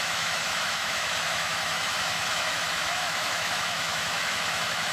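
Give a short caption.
Steady machine drone at constant speed, with a low hum underneath.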